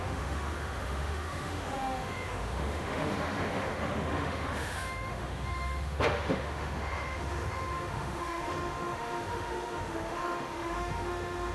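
CZM EK200 rotary drilling rig running under load as its Kelly bar turns the auger down into the ground: a steady diesel engine rumble with a whine that wavers in pitch. There is one sharp clank about six seconds in.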